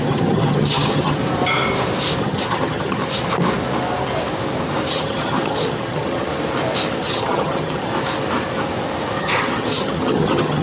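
Pen scratching on paper as equations are written by hand, in faint irregular strokes. A short sharp click about three seconds in and another near the end.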